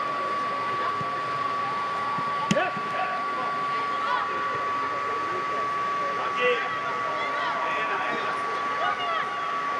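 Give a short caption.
Steady machine hum with a constant high tone, typical of the inflation blowers of an air-supported sports dome, under scattered high-pitched shouts of children playing football.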